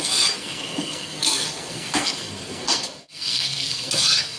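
Spatula scraping and stirring onions and whole spices in a small non-stick kadai, about five sharp strokes over a light, steady sizzle of frying in a little oil.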